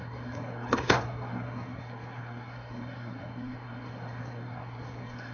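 A steady low electrical hum of room tone, with two short light taps a little over half a second in.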